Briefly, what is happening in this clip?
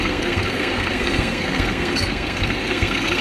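Swaraj tractor's diesel engine idling steadily.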